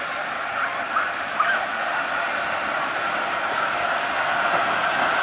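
LNER Peppercorn A1 Pacific steam locomotive 60163 Tornado rolling slowly tender-first alongside the platform, a steady hiss that grows louder as it approaches.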